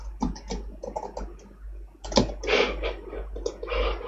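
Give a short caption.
Typing on a computer keyboard: irregular runs of keystrokes with short pauses between, over a low steady hum.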